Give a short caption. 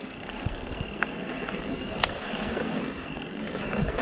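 Orbea Occam AM mountain bike riding fast down dirt singletrack: knobby tyres rolling over packed dirt and dry leaves, with the bike rattling and clicking over bumps. Wind buffets the unshielded action-camera microphone, adding a low rumble throughout.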